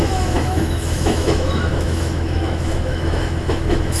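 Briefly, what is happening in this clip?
KiHa 110 diesel railcar under way, heard from its cab: the DMF14HZ diesel engine's steady low drone over wheel-on-rail running noise.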